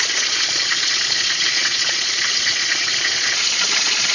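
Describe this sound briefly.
A spoon clicking and scraping against a metal camping pan a few times while food is eaten from it, over a steady sizzling hiss.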